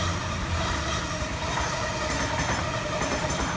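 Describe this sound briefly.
Sydney Trains Waratah double-deck electric train passing close by. A low rumble builds as it approaches.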